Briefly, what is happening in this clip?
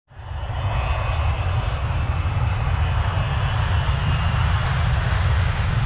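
Loud, steady jet-engine noise from a business jet at an airfield, mixed with wind buffeting the microphone.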